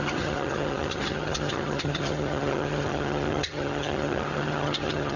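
Sharp metallic clinks and taps as sheet-metal pieces are handled against a steel muffler pipe, scattered through a steady electrical hum of workshop machinery.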